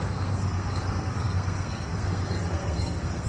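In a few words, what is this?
insects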